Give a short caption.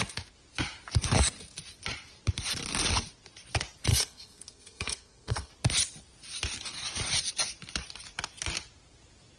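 Trading cards and their packaging being handled on a table.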